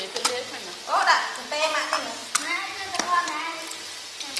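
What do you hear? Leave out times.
A metal spoon stirs and clinks in a small ceramic bowl of dipping sauce, with scattered sharp clinks of utensils against dishes.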